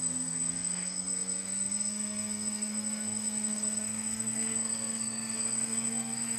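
DJI Flamewheel F450 quadcopter's four motors and propellers running at low throttle while it still sits on the ground: a steady buzzing hum that rises a little in pitch about one and a half seconds in, with a constant high-pitched whine above it.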